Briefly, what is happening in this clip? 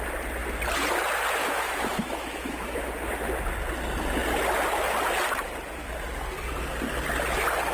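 Ocean surf.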